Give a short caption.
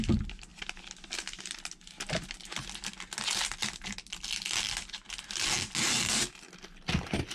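Plastic packaging bag crinkling and rustling as it is handled and pulled from a cardboard box.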